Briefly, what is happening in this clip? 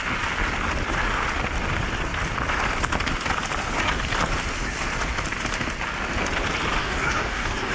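Mountain bike descending a rocky dirt trail at speed: tyres rolling and crunching over dirt and stones, the bike rattling with many small knocks over the bumps, and wind rumbling on the microphone.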